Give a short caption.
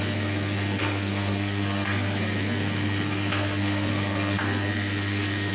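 Powder pouch-packing machine running.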